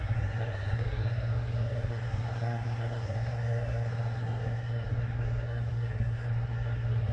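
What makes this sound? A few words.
machinery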